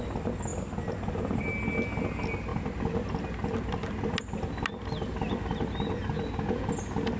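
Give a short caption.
A steady low mechanical drone with a held hum, broken by a few sharp clicks.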